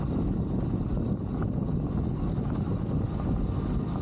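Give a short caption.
Ducati DesertX's 937 cc L-twin engine running steadily as the motorcycle rides a gravel track, mixed with wind rush on the microphone.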